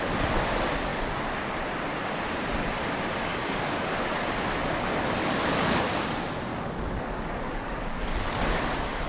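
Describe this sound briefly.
Atlantic Ocean surf lapping and washing on a beach.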